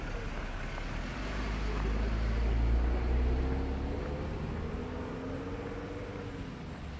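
A motor vehicle driving past on the road, its engine and tyre noise growing to its loudest about two and a half seconds in and then fading away.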